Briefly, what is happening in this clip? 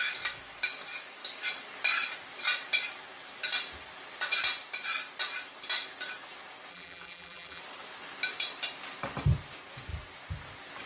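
Chopped smoked herring scraped off a plate into a stainless steel sauté pan of frying onions and tomatoes.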